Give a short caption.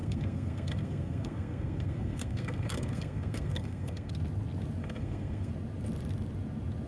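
Mercedes-Benz car's engine and road noise heard from inside the cabin while driving.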